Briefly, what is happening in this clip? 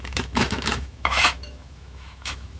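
Plastic flour packet crinkling and rustling as flour is shaken out of it into a glass bowl.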